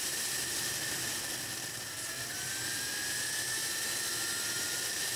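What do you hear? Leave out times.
Motorcycle engine pulling away and shifting up through the gears, its pitch climbing and dropping with each shift.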